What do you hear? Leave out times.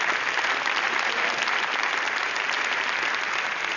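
A large theatre audience applauding.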